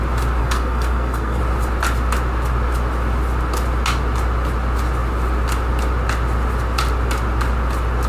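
A deck of tarot cards being shuffled by hand: soft, irregular clicks and flicks of the cards sliding against each other, over a low steady hum.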